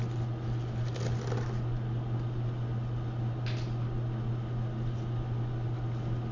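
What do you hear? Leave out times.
A steady low hum with scattered faint clicks and rustles of handling.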